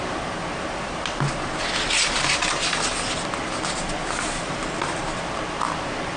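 Paper pages of a small handmade book being handled and turned: a rustling page turn about one and a half seconds in, a shorter rustle a little later, and a few sharp ticks of fingers against the paper.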